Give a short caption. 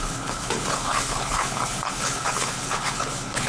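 Light clicks, taps and rustles of handling.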